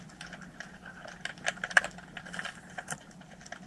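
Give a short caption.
Underwater ambience at a rocky seabed: irregular sharp clicks and crackles, a few much louder than the rest, over a faint steady low hum.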